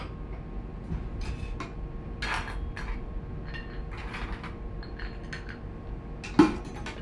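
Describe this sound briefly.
Metal bar tools, shaker tins and glassware clinking and knocking on a bar counter, with ice stirred in a stemmed glass with a bar spoon.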